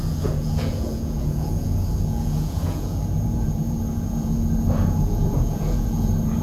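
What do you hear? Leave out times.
KONE EcoDisc gearless traction lift travelling upward, heard from inside the car: a steady low rumble with a faint even hum and a few faint clicks.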